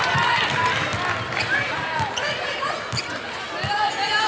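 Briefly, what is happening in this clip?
A basketball being dribbled on a hardwood court: uneven low bounces under a background of arena crowd and players' voices.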